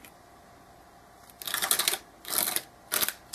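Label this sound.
palette knife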